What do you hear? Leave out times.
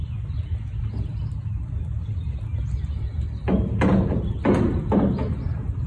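Hand rivet squeezer setting aluminium rivets in a wing doubler plate: scattered faint metallic clicks and knocks.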